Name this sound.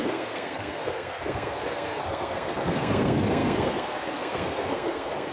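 ocean waves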